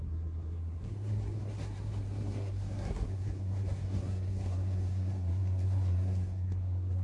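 Four-wheel drive's engine running under load on a soft sand track, heard from inside the cab: a steady low drone that steps up in pitch about a second in, with more rough tyre and body noise from then on.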